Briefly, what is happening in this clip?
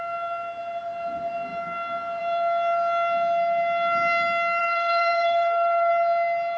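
Federal Signal 2001-AC electromechanical tornado siren sounding a steady wail at full speed: one unwavering tone with overtones, its loudness slowly swelling and easing.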